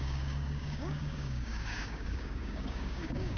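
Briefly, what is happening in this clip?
Open-air background of a busy field.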